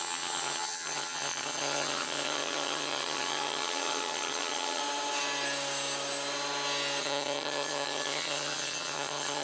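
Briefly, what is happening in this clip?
Benchtop jointer-planer combination machine running with a steady motor whine while a pine board is fed across the jointer cutterhead at a 1 mm cut.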